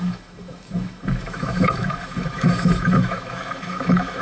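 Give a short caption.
Water rushing along and slapping against a 420 sailing dinghy's hull as it sails through chop.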